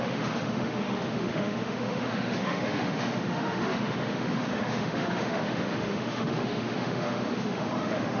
Muhlenberg College Generals Quarters, West Chew Street, Allentown, PA, USA - GQ Grill counter
recording taken at the counter by the grill in the Generals Quarters